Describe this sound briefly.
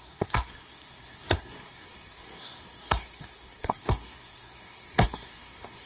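A Hults Bruk 24-inch axe chopping into a standing sapling trunk.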